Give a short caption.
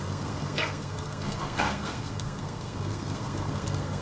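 Dosa batter sizzling on a hot flat iron griddle as it is spread in circles with the back of a small bowl, over a steady low hum. A few short scrapes of the bowl on the griddle.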